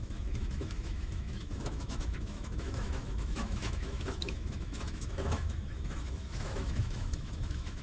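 Newborn puppies make soft whimpers, squeaks and grunts while they nurse from their mother. A steady low rumble runs underneath.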